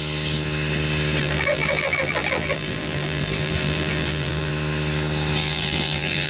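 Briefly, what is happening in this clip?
Hand saw cutting through a timber beam in quick rhythmic strokes, each stroke giving a short pitched squeak, in two spells.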